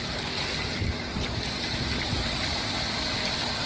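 Steady rush of churned water with wind buffeting the microphone, and a few low thumps about a second in and again past two seconds.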